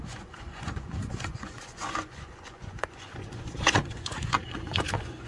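Scattered light clicks and knocks of hands handling parts in an engine bay, over low handling rustle.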